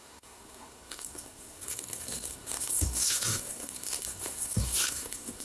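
Spatula mixing red food colouring into thick cake batter in a glass bowl: wet, sticky squelching and scraping that starts about half a second in, with two soft thumps as it works the batter.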